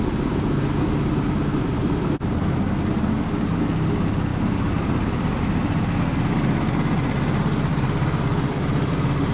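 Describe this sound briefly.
Small gas-powered straw bedding chopper running steadily, its engine and chopping rotor humming continuously.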